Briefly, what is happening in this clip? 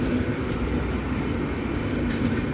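Indian Railways passenger train of LHB coaches rolling past the platform, a steady rumble of wheels on rail.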